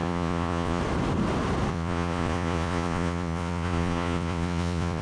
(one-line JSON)
{"title": "寧浦, Changbin Township - the waves and Traffic Sound", "date": "2014-09-08 14:35:00", "description": "Sound of the waves, Traffic Sound, Thunder\nZoom H2n MS+XY", "latitude": "23.23", "longitude": "121.41", "altitude": "13", "timezone": "Asia/Taipei"}